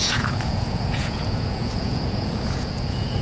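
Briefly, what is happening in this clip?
Insects keeping up a steady high-pitched drone over a low rumble.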